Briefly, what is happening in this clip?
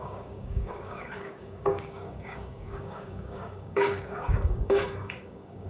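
Spatula scraping and knocking against a metal pan while stirring thick dal, in irregular strokes.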